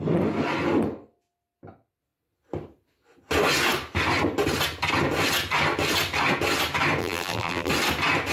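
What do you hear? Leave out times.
Stanley No. 78 rabbet plane cutting a rabbet along a board edge, its spur engaged ahead of the iron: a few short separate strokes.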